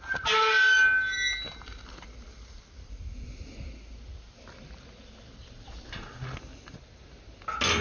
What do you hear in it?
Sound effects > Objects / House appliances
Unlocking, opening, and closing an old rusty gate leading to a cemetery in the Scottish countryside. Recorded on a Samsung S20.
clang, clunk, creak, creaking, creepy, door, gate, hinge, metal, metallic, rust, rusty, screech